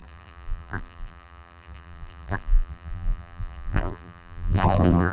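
Muffled underwater sound picked up by the camera: a short gurgling rush right at the start and a louder one about four and a half seconds in, with a few sharp clicks between.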